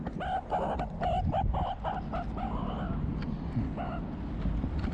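Meerkat giving a rapid series of short, pitched chirping calls, about three or four a second, which thin out after about three seconds.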